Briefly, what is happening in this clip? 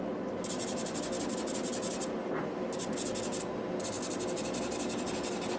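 Carbothello chalk-pastel pencil stroking on textured pastel paper.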